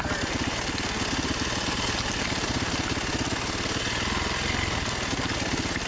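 Yamaha WR450F's single-cylinder four-stroke engine running steadily at low revs, a fast even beat of firing pulses, as the dirt bike creeps down a steep rocky lane.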